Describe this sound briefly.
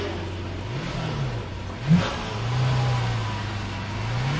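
Lamborghini Veneno's V12 idling and blipped several times, the pitch rising and falling with each rev.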